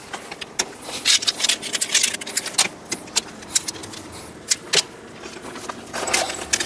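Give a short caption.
Moon Shade portable awning being put up: its fabric rustling as it is pulled out and its metal poles clicking and clinking as they are fitted.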